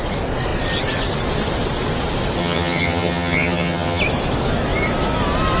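Outdoor daytime ambience: a steady background hiss with scattered short bird chirps. Near the end, strange wavering tones start to come in.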